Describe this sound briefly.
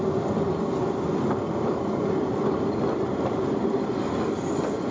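A Keihan 700-series two-car train passing close by on street-running track and pulling away, its wheels clicking over the rail joints.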